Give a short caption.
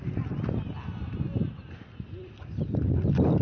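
Dogs playing rough at close range.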